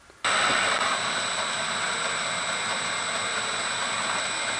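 Metal lathe running: it comes in suddenly about half a second in and holds steady, motor and gearing noise with a steady high whine.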